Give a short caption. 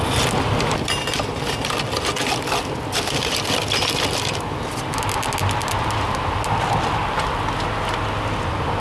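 Wood fire crackling in a rocket stove's firebox.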